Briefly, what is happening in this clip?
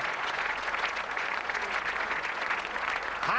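Studio audience applauding, a steady crackle of many hands clapping.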